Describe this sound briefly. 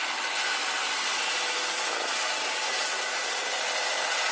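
Eurocopter EC135 air ambulance helicopter lifting off and climbing away overhead: steady rotor and turbine noise with a high, steady turbine whine.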